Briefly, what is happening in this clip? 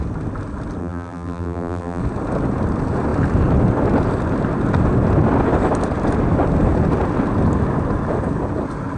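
Wind buffeting the microphone over the rumble of mountain bike tyres rolling fast on a dirt trail.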